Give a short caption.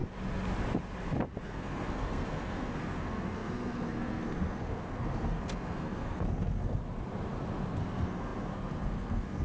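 Steady road and wind noise of a moving car, with wind buffeting the microphone.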